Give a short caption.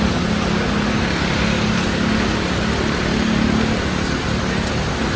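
An engine running steadily, a constant low drone with a hum that hardly changes.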